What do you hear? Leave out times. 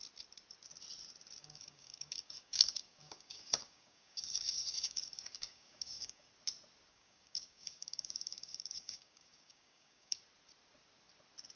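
Small paper snips cutting a strip of cardstock and the card being handled, giving a few soft clicks and snips with stretches of light paper rustling.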